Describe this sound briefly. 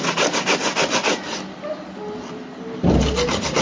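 Peeled cassava grated by hand on a traditional wooden grater with a punched metal face: fast, even scraping strokes in long runs.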